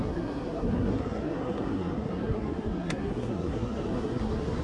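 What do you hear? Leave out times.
Ocean surf breaking on a beach, with wind buffeting the microphone: a steady, loud rushing noise.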